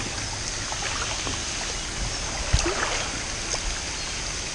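Kayak paddle dipping into calm river water, with quiet splashes and drips from the blade, and a single knock a little past halfway.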